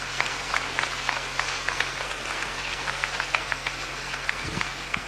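A congregation applauding: many people clapping at a steady level.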